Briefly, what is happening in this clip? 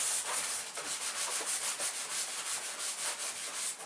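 Sandpaper rubbed by hand over painted wood, distressing the paint: a faint scratchy hiss in quick back-and-forth strokes.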